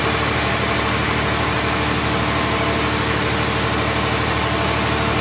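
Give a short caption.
Hydraulic machinery of a scrap car shell baler and its grab loader running at a steady drone with a constant hum as the grab lifts a car shell into the press chamber.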